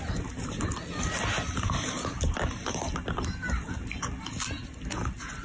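Miniature schnauzer gnawing a knotted rawhide chew bone: faint, irregular crunching and clicks of teeth on the chew.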